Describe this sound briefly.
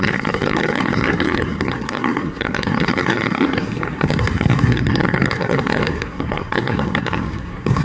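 Fireworks display.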